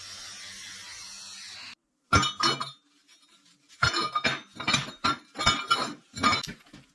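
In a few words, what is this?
steel tubes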